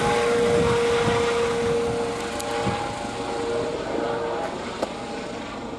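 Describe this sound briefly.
Eurocopter EC135 helicopter's twin turbines and rotors at take-off power, a loud steady whine with several held tones over the rotor noise.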